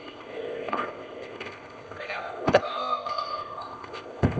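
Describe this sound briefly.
Indistinct shouting from players in a large indoor sports hall, broken by several sharp thuds of a football being kicked.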